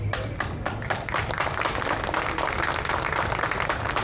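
Audience applause, starting with a few scattered claps and filling out into steady clapping after about a second.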